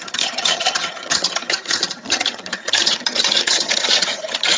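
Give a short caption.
Steel marbles clicking and clattering continuously through a laser-cut red plastic marble run as its lift is turned by hand, a dense stream of rapid sharp ticks and rattles.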